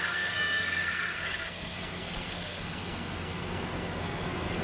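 High-speed NSK dental handpiece with a straight fissure bur whining as it cuts a class V cavity in a plastic model tooth. About two seconds in the cutting stops and the whine falls away as the turbine spins down, over a steady low hum.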